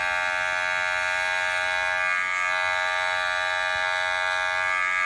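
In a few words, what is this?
hair clippers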